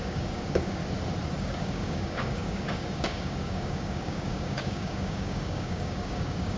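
Steady background noise of a shop with a low hum, broken by a few light, sharp clicks as a plastic handheld shower head is handled. A voice begins near the end.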